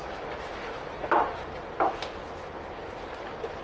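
Knocks on the panel table over steady room noise: one sharp knock about one and a half seconds in, then two lighter ones close together.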